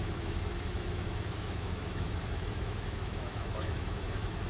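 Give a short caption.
Steady low rumble of idling emergency-vehicle engines, with a thin, steady high tone above it.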